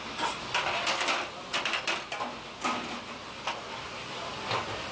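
Stainless-steel bowls, mesh strainers and a pot clinking and knocking against each other and the steel counter as noodles are handled: a quick string of sharp knocks in the first few seconds, over a steady background rush.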